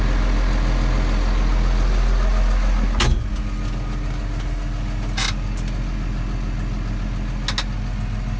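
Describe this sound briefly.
New Holland T7030 tractor's six-cylinder diesel engine idling steadily.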